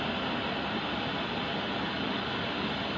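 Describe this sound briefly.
Jet engines of an airliner at taxi power, a steady rushing noise that holds level throughout.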